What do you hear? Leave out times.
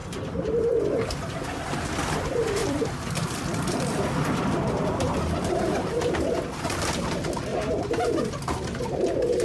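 Domestic pigeons cooing over and over.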